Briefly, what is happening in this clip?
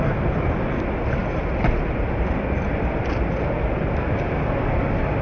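Steady background noise of a crowded exhibition hall: a low, even rumble of crowd and hall ventilation.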